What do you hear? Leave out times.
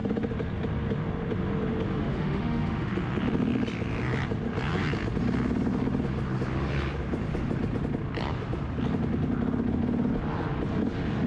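2018 KTM 250 SX two-stroke motocross bike with an expansion-chamber pipe and Pro Circuit R-304 shorty silencer, running at steady low revs while ridden slowly.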